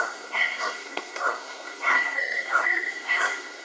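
Crimson-rumped toucanet calling, a run of short calls repeated about once a second, each falling in pitch. A thin, steady high whistle is held for about a second midway.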